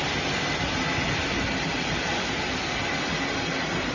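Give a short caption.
Belgian I11 intercity coaches rolling past on the adjacent track: a loud, steady rumble of wheels on rail.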